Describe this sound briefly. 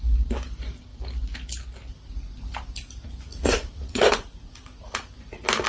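Close-miked chewing of seafood ramyeon with warty sea squirts (mideodeok): a string of short, wet, crunchy bites and pops as the firm, chewy sea squirts burst.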